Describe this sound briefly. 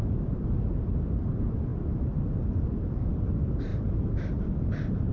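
Steady wind rumble on the microphone.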